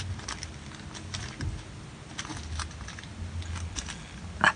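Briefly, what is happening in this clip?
Small plastic bags of diamond-painting drills being handled: faint, irregular crinkling and rustling in short bursts, with a few light clicks.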